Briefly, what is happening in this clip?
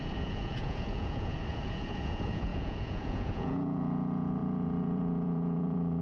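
Mack semi truck's diesel engine and exhaust running steadily as the truck drives.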